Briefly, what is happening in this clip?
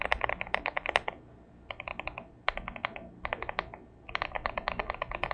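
Linear mechanical keyboard switches (Keychron Milky Yellow Pro, Keychron Yellow Pro SMD and lubed Durock POM) typed on a Keychron Q1 keyboard, in a dozen or so short runs of rapid keystrokes separated by silent gaps.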